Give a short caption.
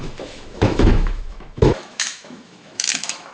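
A long cardboard shipping box being handled and set down.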